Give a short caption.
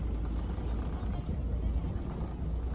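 Steady low rumble of a CityCat catamaran ferry under way, engine drone mixed with wind and water noise on its open rear deck.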